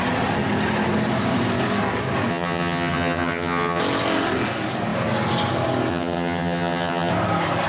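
A pack of V8 stock cars racing together on a short oval, engines running hard as they go by, with brief tyre skidding.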